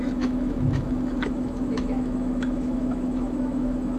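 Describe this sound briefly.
Eating sounds: a metal fork clicking and scraping on a china plate and the chewing of tomato salad, heard as small irregular clicks over a steady low hum.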